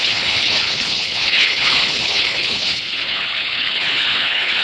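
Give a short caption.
Oxy-acetylene welding torch flame hissing steadily as it melts the weld puddle in thick steel plate.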